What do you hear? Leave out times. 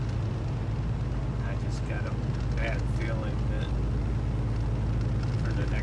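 Steady low drone of a semi truck's engine and road noise, heard from inside the cab at highway speed.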